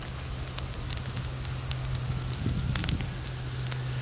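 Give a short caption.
A heap of dry bamboo leaves burning, crackling with irregular sharp snaps over a smoky hiss. A steady low hum runs underneath.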